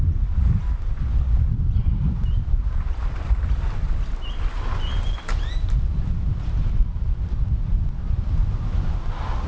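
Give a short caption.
Wind buffeting the microphone: a loud, steady low rumble throughout, with faint short sounds rising above it now and then.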